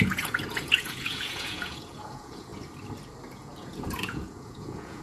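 Milk pouring from a plastic jug into a saucepan: a splashing stream, loudest in the first two seconds, that then dies away to a faint trickle.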